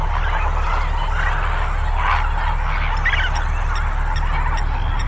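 A large flock of flamingos calling in flight, with many overlapping honking calls, over a low steady rumble.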